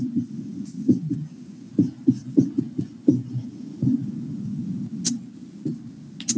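Marker pen writing on a whiteboard: a run of short, irregular strokes, with two sharper clicks near the end.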